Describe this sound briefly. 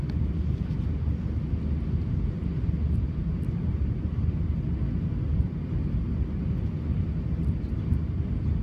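Steady low rumble of an Airbus A320's engines and rushing airflow heard from inside the passenger cabin during final approach.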